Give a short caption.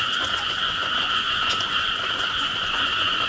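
A dense chorus of frogs calling after rain, the many calls merging into one steady, unbroken high-pitched sound with fainter lower calls beneath it.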